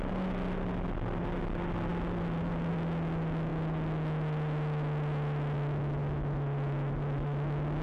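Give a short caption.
Toyota Celica GT-Four ST185 rally car's turbocharged 2.0-litre four-cylinder engine, loud from inside the stripped cabin, working through the gears.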